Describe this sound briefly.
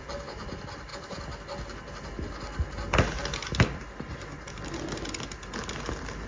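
A finger scratching the coating off a paper lottery scratch card, a faint continuous scraping.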